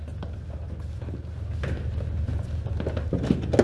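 Room tone with a steady low hum, scattered footsteps and shuffling as people walk through a doorway, and a brief indistinct vocal sound near the end.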